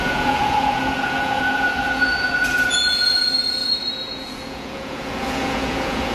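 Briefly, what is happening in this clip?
Toronto Transit Commission T1 subway trains moving along a station platform: a loud, steady rumble of steel wheels on the track.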